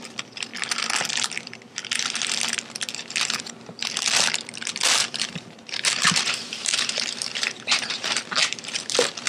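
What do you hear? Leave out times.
Thin plastic wrapper being torn and peeled off a glossy magazine by hand, crinkling and tearing in irregular spurts with short pauses.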